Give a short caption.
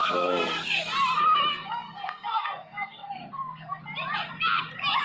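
Children's voices at play, calling out and chattering without a break.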